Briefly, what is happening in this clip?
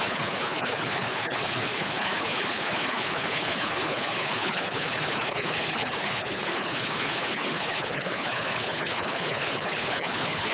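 Heavy rain falling steadily, a dense even hiss that starts suddenly.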